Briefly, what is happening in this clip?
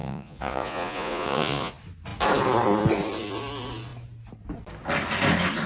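A series of fart sounds, several separate ones of uneven length, some drawn out with a wavering pitch.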